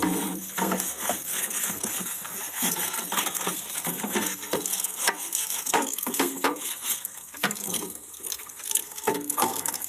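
A stiff hand brush scrubbing and scraping a wet plastic feeder tray, with quick strokes, knocks of the plastic and water sloshing. The scrubbing thins out near the end.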